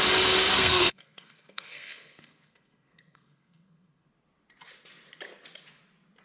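Table saw running and cutting a board, cut off abruptly about a second in. Then faint rustles and small clicks as a steel tape measure is handled against a drawer box.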